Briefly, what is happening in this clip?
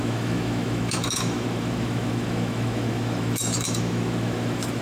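Metal hand tools clicking and clinking against the valve train of a Paccar MX-13 diesel during a valve adjustment: a dozen or so scattered sharp clinks.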